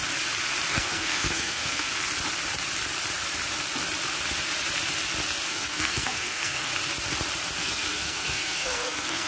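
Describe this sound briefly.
Raw chicken breast strips frying in hot vegetable oil in a non-stick pan: a steady sizzle.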